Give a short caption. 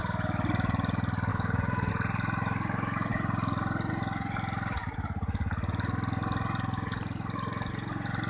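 A motor engine running steadily.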